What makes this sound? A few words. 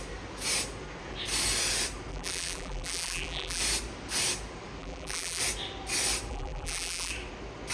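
spray can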